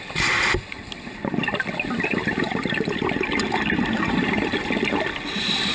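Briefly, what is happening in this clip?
Scuba regulator breathing underwater: a hissing inhale through the demand valve.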